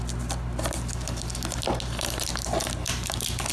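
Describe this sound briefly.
Plastic shrink wrap being torn and peeled off a cardboard box, crinkling with many sharp crackles.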